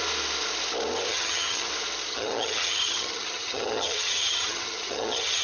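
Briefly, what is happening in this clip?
A 1992 Toyota MR2's 2.0-litre turbo four-cylinder engine is revved in about five quick throttle blips, each rising and falling back toward idle. At idle the engine is misfiring and running lean.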